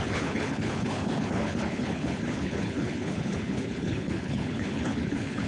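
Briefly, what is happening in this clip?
Covered hopper wagons of a slow freight train rolling past, their wheels clacking over the rail joints with a steady rumble.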